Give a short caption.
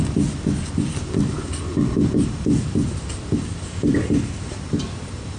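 Marker pen writing on a whiteboard: short, faint scratching strokes in irregular clusters, with pauses between words.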